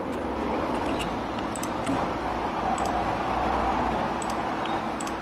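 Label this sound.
computer mouse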